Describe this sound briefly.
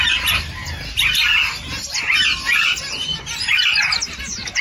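A flock of canaries and finches chirping and calling, many short calls overlapping almost without pause.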